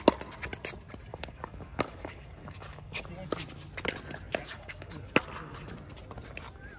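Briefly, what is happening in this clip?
Pickleball rally: sharp, irregular pops of paddles striking the plastic ball and the ball bouncing on the hard court, with players' voices now and then.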